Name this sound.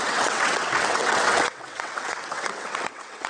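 applause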